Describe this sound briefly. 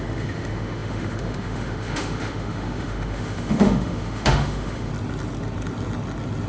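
Commercial espresso machine pulling a shot, its pump humming steadily, with a few light clinks.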